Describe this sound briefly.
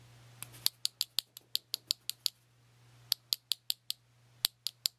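Small chasing hammer tapping a chasing tool to texture the inlay of a shibuichi plate.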